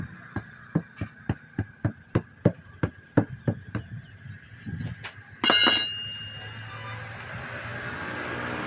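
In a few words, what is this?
tyre lever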